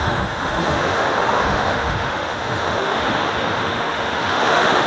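Small waves breaking and washing up on a sandy beach, the level gently swelling and fading, with wind rumbling on the microphone.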